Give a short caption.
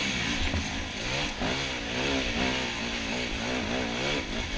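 Enduro motorcycle engine revving up and down over rough going.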